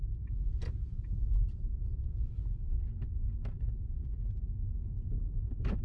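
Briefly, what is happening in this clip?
Inside a car's cabin: steady low engine and road rumble while driving slowly.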